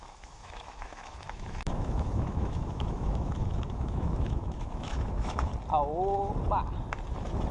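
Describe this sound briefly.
Wind buffeting the microphone of a camera on a moving mountain bike, with tyre noise on a dirt road.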